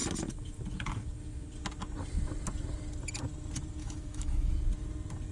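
Hand tools clicking and knocking against plastic and metal engine-bay parts at irregular moments as intake hoses and clips are worked loose, over a steady low rumble and a constant hum.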